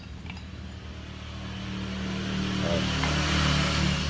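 A motor vehicle's engine and road noise growing steadily louder over the last two seconds or so, above a steady low hum. Near the start, a few light clicks of a stick stirring paint in a metal tin.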